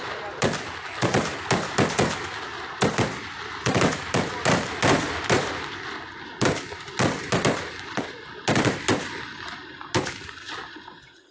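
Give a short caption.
Daytime fireworks: a rapid, irregular volley of aerial firecracker shells bursting overhead, sharp bang after bang.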